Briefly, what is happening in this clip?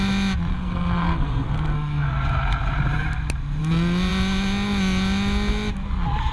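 Car engine revving up and easing off over and over through an autocross run, heard from beneath the car over tyre and road roar, with brief tyre squeal a few times.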